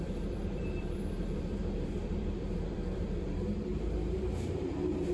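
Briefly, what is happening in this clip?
Pace 2022 Eldorado National Axess bus heard from inside the cabin while under way: a steady engine and road rumble with a constant hum.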